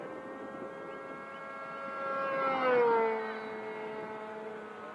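Two-stroke glow engine of a radio-controlled model airplane flying past: a steady whine that grows louder, peaks about three seconds in and drops in pitch as the plane passes, then goes on fainter.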